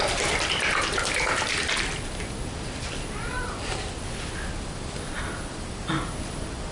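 Plastic spray bottle of hair spritz being shaken, the liquid sloshing and the bottle rattling in quick strokes for about two and a half seconds. Then it goes quiet, with a single sharp click near the end.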